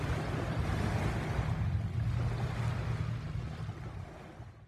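Sea surf washing in a steady rush that slowly fades away, cutting off just before the end.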